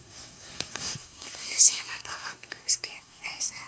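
A child whispering close to the microphone, breathy and unvoiced, with a few sharp hissing sounds in the middle and near the end.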